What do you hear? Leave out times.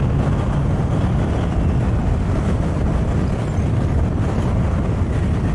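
Steady wind and road noise on a moving motorbike, the wind buffeting the action camera's microphone over the bike's running engine.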